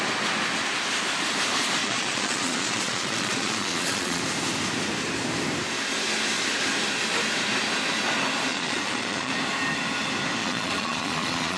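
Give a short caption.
Freight cars rolling past: a steady, loud noise of steel wheels running on the rails.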